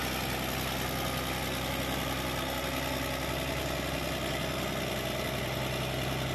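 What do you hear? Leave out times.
Caterpillar D6D bulldozer's six-cylinder diesel engine running steadily under load as the dozer pushes wet clay.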